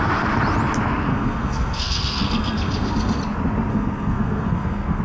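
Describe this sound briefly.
Wild birds chirping over a steady low rumble.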